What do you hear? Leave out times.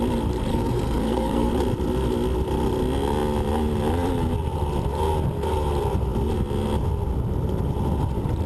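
Two-stroke engine of a 2015 Husqvarna TE125 dirt bike running hard on a trail, its revs rising and falling continually with the throttle.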